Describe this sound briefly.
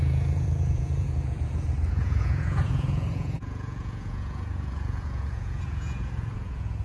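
Motor vehicle engine noise.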